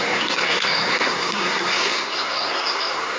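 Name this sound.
insect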